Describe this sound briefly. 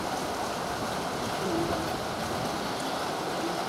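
Steady rain falling, an even, unbroken hiss.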